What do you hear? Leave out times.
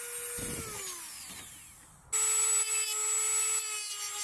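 A metal scraper grating and prying at the wet foam core under a Sunfish's fiberglass hull skin.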